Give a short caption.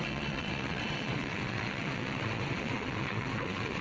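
Diesel engine of a JCB backhoe loader running steadily, with a few sharp clanks.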